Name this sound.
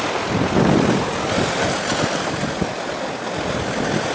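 wind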